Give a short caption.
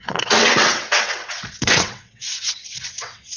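Phone handling noise: a hand covering and gripping the phone.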